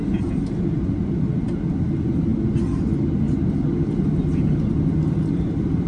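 Boeing 737-800 jet airliner: a steady low rumble, with a steady low hum growing stronger near the end.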